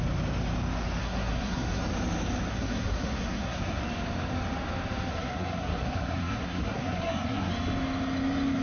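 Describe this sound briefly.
Excavator's diesel engine running steadily under load, with a whine that wavers up and down in pitch over the rumble.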